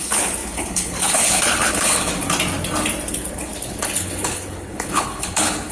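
Aluminium pressure cooker lid being unlatched and lifted off, with several sharp metal clinks and clatters, over a steady low hum.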